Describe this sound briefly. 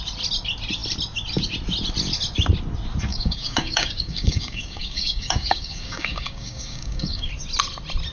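A knife cutting through raw beef and between the rib bones on a wooden board: scraping strokes and dull knocks, with a few sharp clicks of the blade on bone or board in the latter half. Birds chirp throughout the background.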